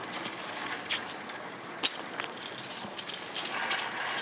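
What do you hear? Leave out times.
Background noise of a large indoor hall, with scattered sharp clicks and knocks.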